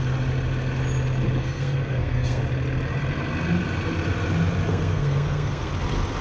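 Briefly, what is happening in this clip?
Heavy diesel engine of hay-loading equipment running steadily, its pitch rising and falling now and then as it works.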